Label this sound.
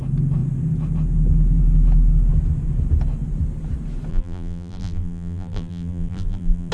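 truck engine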